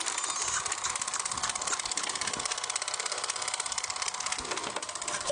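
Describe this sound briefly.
A small battery-powered toy motor whirs steadily with a fine, fast rattle.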